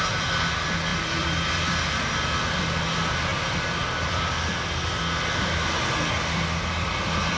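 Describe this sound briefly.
C-17 Globemaster III's four Pratt & Whitney F117 turbofan engines running on the ground as the transport rolls along the runway: a steady jet rumble with a constant high whine over it.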